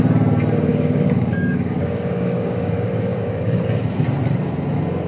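Radio-controlled dump truck driving over dirt, its motor and drive running steadily.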